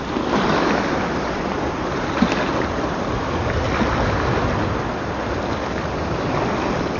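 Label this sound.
ocean waves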